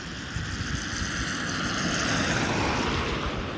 Soundscapes > Urban
auto1 copy
vehicle, car